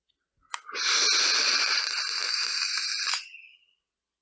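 A vape's fire button clicks once, then the atomizer coil in a SMOK sub-ohm tank sizzles and crackles as it vaporises e-liquid for about two and a half seconds before cutting off.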